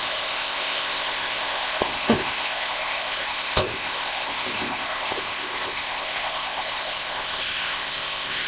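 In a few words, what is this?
frying food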